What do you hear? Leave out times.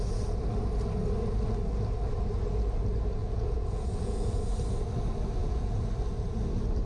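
Heavy wind rumble on a GoPro's microphone while riding a bicycle at race speed.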